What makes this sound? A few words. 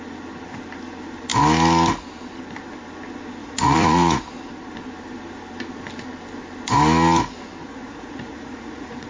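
vacuum pump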